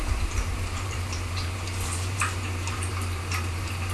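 A steady low hum with a few faint, irregular ticks over it.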